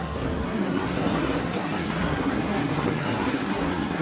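Steady rumble with a low hum from an R62A subway train standing at the platform.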